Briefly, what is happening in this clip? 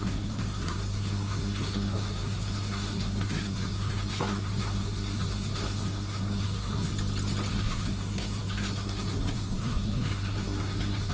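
Aquarium pump running: a steady low hum with water trickling faintly. A few small clicks or taps break in.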